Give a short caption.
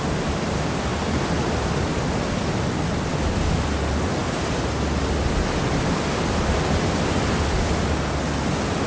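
Seawash churning in the wake behind a cross-channel ferry, heard from the stern.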